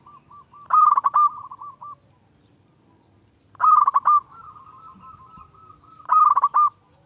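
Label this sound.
zebra dove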